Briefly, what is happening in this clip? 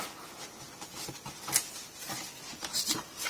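Large sheets of cardboard being pulled out from under other craft supplies and laid down on a cutting mat: scattered light taps, scrapes and rustles.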